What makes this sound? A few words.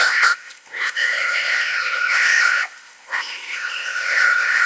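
hog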